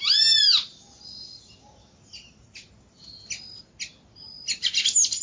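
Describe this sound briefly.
Great kiskadee calling.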